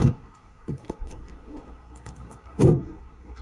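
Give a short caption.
A cardboard product box being opened by hand: sharp snaps as diagonal cutters snip through the box's seal.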